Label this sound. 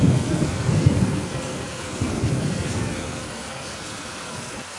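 thunderstorm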